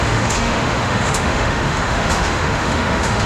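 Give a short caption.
Steady city traffic noise, with the background changing abruptly a few times.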